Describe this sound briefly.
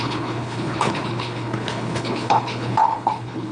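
Scattered light clicks and taps of a small plastic cup and its snap-on lid being handled.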